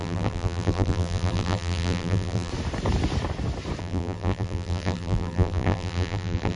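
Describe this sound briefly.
Wind buffeting the microphone from a moving car, over a steady low rumble of the ride.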